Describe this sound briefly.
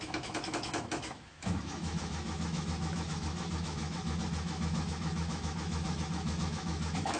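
1967 VW bus's air-cooled flat-four being cranked over by the starter in several long bursts with short pauses between them, turning over steadily without catching. The fuel filter is dry, so no fuel is reaching the carburettor after a year of sitting.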